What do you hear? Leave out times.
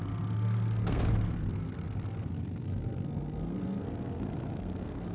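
Vehicle engines running and revving, their pitch rising and falling.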